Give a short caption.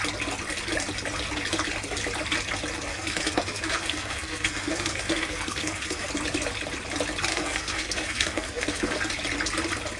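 Running water splashing steadily into a koi tub, an even trickling and gushing that does not stop or change.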